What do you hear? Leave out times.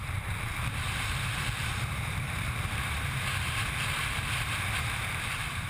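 Wind rushing over the microphone of a skydiver's camera during flight under an open parachute canopy.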